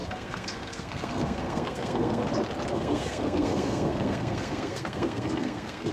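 Rain pattering steadily with scattered light ticks, and a low rumble that swells and fades in the middle.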